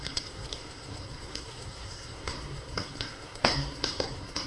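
Mouth sounds of someone eating a hard-candy lollipop: scattered small clicks and crunches, with one sharper crack about three and a half seconds in. A steady electrical hum runs underneath.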